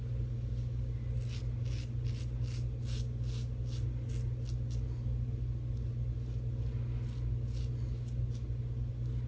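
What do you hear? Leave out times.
Executive Shaving Co. Outlaw stainless steel double-edge safety razor scraping through lathered stubble on an across-the-grain pass, in short quick strokes.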